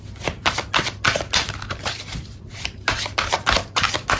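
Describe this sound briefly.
A tarot deck being shuffled by hand.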